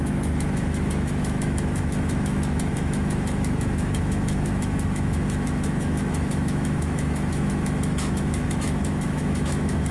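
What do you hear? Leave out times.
Steady running drone of a locomotive heard from inside the driver's cab while the train moves along the track: a constant low hum made of several unchanging tones.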